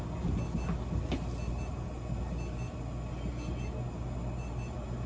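Steady low room hum with a few faint clicks.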